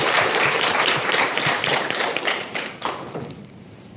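Audience applauding, a dense patter of many hands clapping that thins out and dies away about three seconds in.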